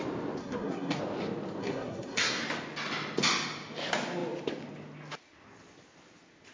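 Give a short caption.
Loud machinery noise.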